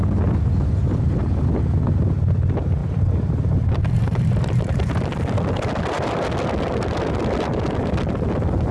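Motorcycle engines droning steadily at road speed, with heavy wind buffeting on the microphone.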